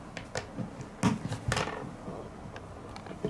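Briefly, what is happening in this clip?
Sparse light clicks and taps of K'nex plastic pieces being handled, pushed together and set down on a wooden tabletop.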